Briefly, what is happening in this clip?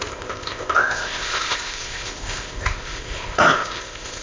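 Pots and pans clanking several times.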